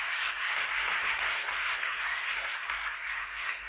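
Audience applauding, the clapping at its fullest early on and tapering off toward the end.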